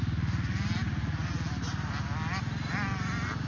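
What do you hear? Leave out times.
Small motocross dirt bike engines revving up and down, repeatedly rising and falling in pitch through the gears as the bikes ride the track.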